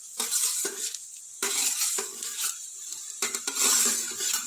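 A utensil scraping grated boiled egg out of a bowl into a kadai of rice, with several sharp clinks of metal against the bowl and pan.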